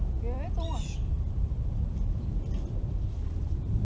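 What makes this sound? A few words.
wind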